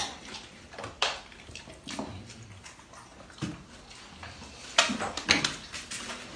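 Scattered light knocks and taps, about five in all, with faint rustling between them, as a puppy scrambles on and off a plastic step platform.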